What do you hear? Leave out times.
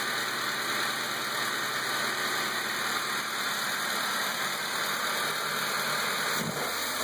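Honda D16Z6 1.6-litre SOHC VTEC four-cylinder engine idling steadily.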